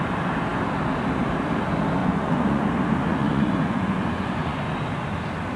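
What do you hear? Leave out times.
Airbus A320-200's two CFM56 turbofan engines at climb thrust as the jet climbs away just after takeoff.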